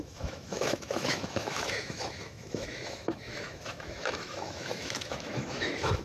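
Scattered rustling and crackling of a cardboard wine carton being handled and pulled at while stuck on a fox's head, with a few sharp clicks, the loudest about three seconds in and another a second later.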